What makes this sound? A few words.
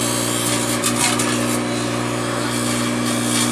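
microwave oven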